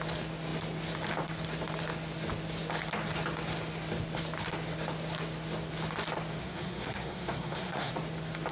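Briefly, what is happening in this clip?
A plastic two-part burst pouch is drawn back and forth over a newspaper-covered table edge, mixing the polyurethane inside. It gives soft, irregular crinkles and scrapes over a steady low hum.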